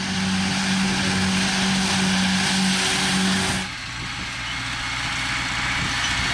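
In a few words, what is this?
tractor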